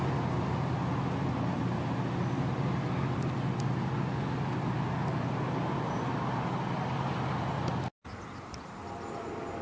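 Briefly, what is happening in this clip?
A VRE commuter train hauled by an MPI MP36PH-3C diesel locomotive pulling away, with a steady diesel drone and rumble.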